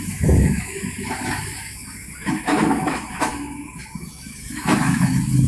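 SANY hydraulic excavator loading a Hino 300 dump truck: its diesel engine drones and surges in bursts under hydraulic load, with a rush of soil and stones falling into the truck's steel bed.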